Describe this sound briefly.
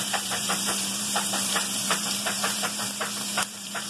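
Chopped bacon and onion sizzling in a wok over a gas burner, with irregular crackling pops of hot fat over a steady low hum.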